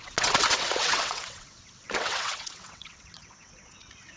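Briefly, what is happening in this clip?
Water splashing in several loud bursts beside a kayak while a hooked fish is fought close to the boat.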